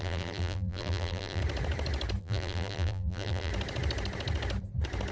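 M4-style gel blaster firing gel beads on full auto in rapid bursts, a fast mechanical rattle broken by several short pauses.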